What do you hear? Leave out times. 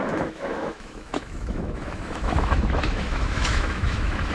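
Mountain bike descending a steep, rutted trail of dry dirt: tyres rolling over dirt and stones, with a few sharp knocks from the bike over bumps, and wind rumbling on the microphone.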